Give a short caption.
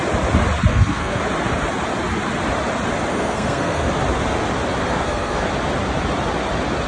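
Steady rushing noise of Takakkaw Falls, a tall mountain waterfall, heard as an even hiss of falling water.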